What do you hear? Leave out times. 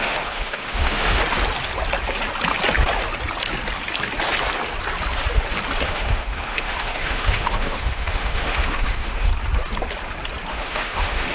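Lake water lapping and splashing at the shore, with an uneven low rumble and a steady, fast-pulsing high trill like night insects.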